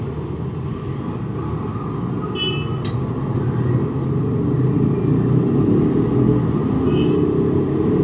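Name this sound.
wrench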